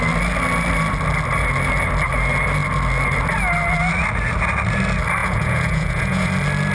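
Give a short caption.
Yamaha Nytro RTX SE snowmobile running steadily at trail speed. Its four-stroke three-cylinder engine, track and snow noise are heard from a camera on the rear bumper.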